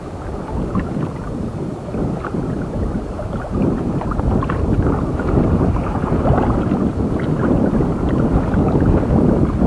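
Wind buffeting the microphone and water splashing against the hull of a small fishing kayak, a rough steady rush that grows louder about three and a half seconds in.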